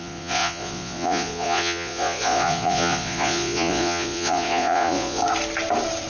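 Wooden spatula scraping and knocking against a nonstick pot, stirring sliced shallots, green chillies and broken dried red chillies as they fry in coconut oil, with a light sizzle underneath. The strokes come irregularly, one or two a second, and grow busier in the second half.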